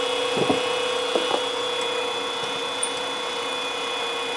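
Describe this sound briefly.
Benchtop milling machine running.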